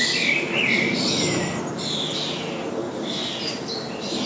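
Wild songbirds singing: a string of short, high chirps and warbling trills, one after another.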